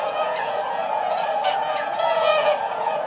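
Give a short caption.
A flock of swans calling, many overlapping calls forming a continuous chorus.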